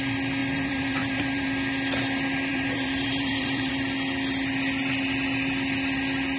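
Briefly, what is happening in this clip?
A steady machine hum with one constant low tone and a hiss, unchanging throughout.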